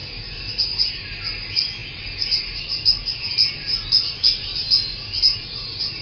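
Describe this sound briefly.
Insects chirping.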